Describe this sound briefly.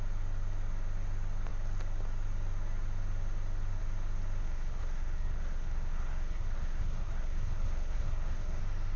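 Hino truck's diesel engine idling steadily, heard from inside the cab.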